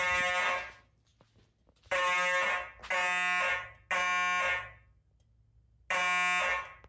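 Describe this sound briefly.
Simplex 4903-9219 fire alarm horn strobe sounding a code 3 (temporal-three) evacuation signal.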